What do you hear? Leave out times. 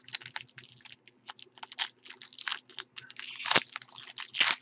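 Silver foil wrapper of a Topps Tier One baseball card pack crinkling and tearing as it is pulled open by hand: a quick, irregular run of crackles.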